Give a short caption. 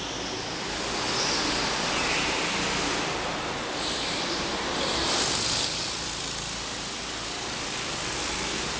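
Go-kart engines running as karts lap the track, the sound swelling and easing again several times as they pass and move away, heard inside a large hall.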